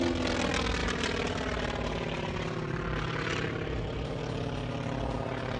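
North American T-28B Trojan's nine-cylinder radial engine and propeller running at high power as the plane climbs vertically, a steady note that slowly fades.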